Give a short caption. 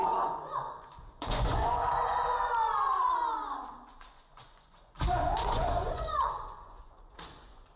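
Kendo kiai: long, loud shouted cries that bend and fall in pitch, about five of them, each opening with the thump of a stamping foot on the wooden floor and sharp clacks of bamboo shinai striking armour.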